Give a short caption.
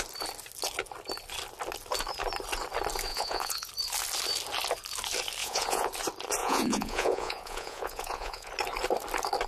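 Close-up eating sounds: a man chewing and smacking on meat and rice, with his hand squishing and mixing rice on a banana leaf, a dense crackly run of wet smacks and clicks.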